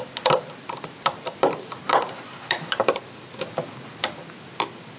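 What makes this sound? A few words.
loom hook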